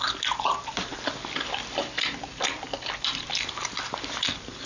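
Close-up eating sounds of sauce-covered lobster tail: irregular wet clicks and smacks of mouth and sticky fingers, about two or three a second.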